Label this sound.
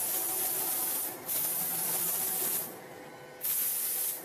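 spray gun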